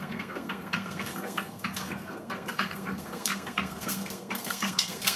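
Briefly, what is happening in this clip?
Cinema film projector running, its reel spinning: a rushing whir with dense rapid clicking over a steady low hum.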